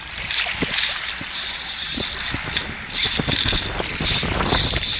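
Spinning reel's drag buzzing in several short runs as a big hooked fish takes line; the angler suspects it is a shark. Low wind rumble on the microphone underneath.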